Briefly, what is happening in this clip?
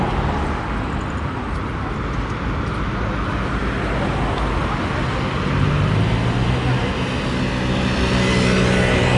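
City street traffic: cars driving past on the road, engine hum and tyre noise.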